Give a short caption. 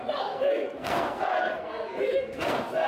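Crowd of mourners doing matam.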